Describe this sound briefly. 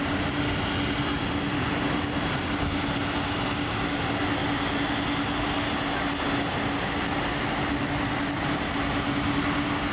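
Boeing 747 freighter's jet engines running at taxi power: a loud, even rush with a steady low hum that holds unchanged throughout.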